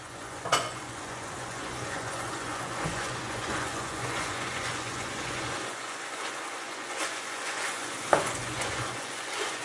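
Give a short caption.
Bulgur mixed with vegetable and tomato sauce sizzling steadily in a frying pan as it is stirred with a spatula.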